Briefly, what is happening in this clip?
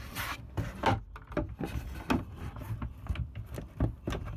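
Wooden cabin panels and boards being handled and moved.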